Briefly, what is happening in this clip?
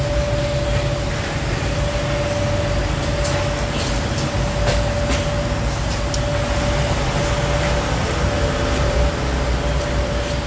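Steady low rumble of street traffic with a constant hum held on one pitch, and a few faint light clicks.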